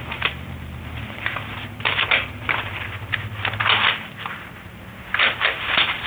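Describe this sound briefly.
Sheets of paper being handled and laid out on a table: irregular light rustles and taps.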